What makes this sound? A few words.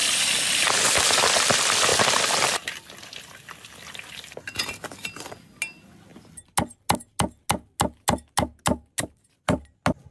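deep frying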